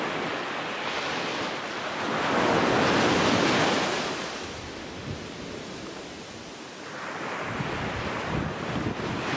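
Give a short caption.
Sea waves breaking and washing up a sandy beach.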